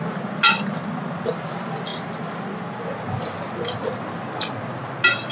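Eating rice and curry by hand from stainless steel plates: small clicks and mixing sounds, with two sharp metal clinks, one about half a second in and one near the end.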